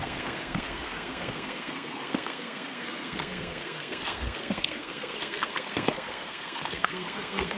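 Shallow mountain stream running steadily over stones, with the crunch and click of hiking boots stepping on dry leaves and rocks now and then.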